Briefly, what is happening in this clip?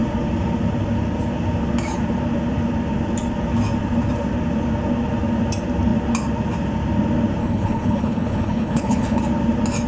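Steady kitchen background hum.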